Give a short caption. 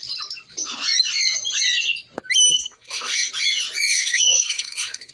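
Rainbow lorikeets chattering: a dense, fast stream of high chirps and squeaky calls.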